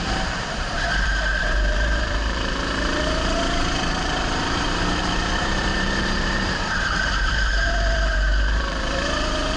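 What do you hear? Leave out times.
Go-kart engine heard from the driver's seat under racing load, its pitch rising and falling again and again as the kart speeds up and slows through the laps, over a heavy low rumble.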